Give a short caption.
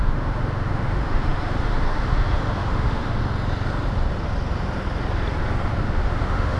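Riding a motor scooter through city traffic: steady engine and road noise with low wind rumble on the microphone.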